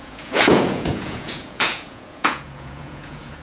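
Cleveland CG1 Tour 7-iron striking a golf ball off a hitting mat: one sharp, loud strike about two-thirds of a second in, followed by several fainter knocks over the next two seconds.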